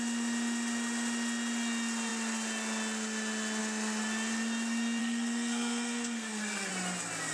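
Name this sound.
mixer grinder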